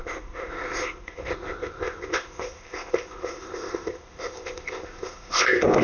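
Plastic scraper prying and scraping a cured resin print off a metal printer build plate: a run of small scrapes and clicks, with a louder click near the end.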